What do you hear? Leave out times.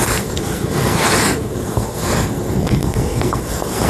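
Soft rustling and brushing of a plush Santa hat's fabric being handled close to the microphone, in several short swishes, with a few light clicks.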